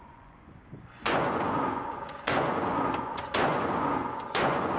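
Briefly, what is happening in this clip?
Glock 19 Gen 4 9mm pistol fired in a string.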